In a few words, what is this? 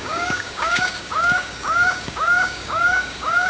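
animal call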